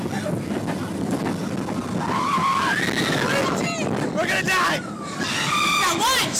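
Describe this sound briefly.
Riders on a roller coaster screaming and yelling.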